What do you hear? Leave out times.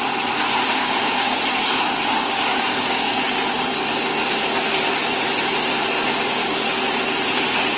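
Hydraulic chopped-hay baling press running with a steady mechanical drone from its electric motor and hydraulic pump, with a few light knocks.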